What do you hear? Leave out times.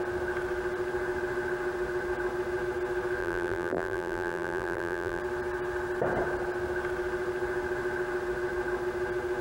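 Hampton Bay Pilot II ceiling fan's counter-rotating motors running on high with no blades fitted: a steady electric hum.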